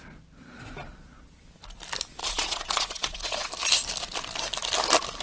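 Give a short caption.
Trading-card pack wrapper being torn open and crinkled while the cards are pulled out.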